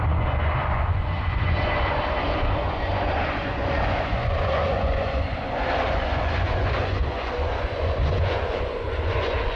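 Airbus A320neo airliner's CFM LEAP-1A turbofans at approach power: a steady jet sound with faint whistling tones over a low rumble as the plane passes on final approach, landing gear down, to land.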